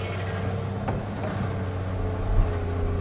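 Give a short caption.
Huina 1580 RC excavator's electric motors whining steadily as the arm and bucket move, with a steady low hum.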